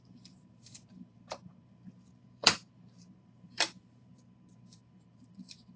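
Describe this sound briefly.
Hockey trading cards being flipped through by hand: sharp clicks and snaps of card stock.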